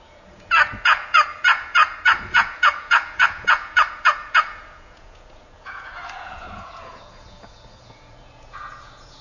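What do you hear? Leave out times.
Hen turkey yelping.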